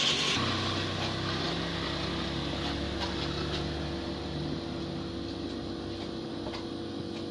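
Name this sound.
vehicle engine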